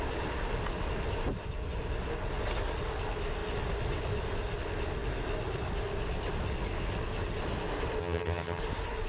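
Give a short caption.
Mountain bike coasting fast downhill, with loud, steady wind rush on the camera microphone and the rumble of the tyres and bike over the trail.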